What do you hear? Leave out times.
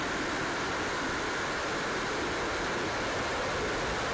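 RC model jet in flight heard from its onboard camera: a steady rush of airflow and engine noise, with the pitch drifting slowly up and down as the jet manoeuvres.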